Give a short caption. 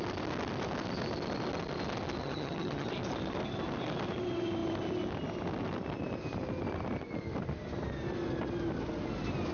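Open Test Track ride vehicle running fast on its outdoor loop: a steady rush of wind over the open car and on the microphone, mixed with the car's tyre and running noise.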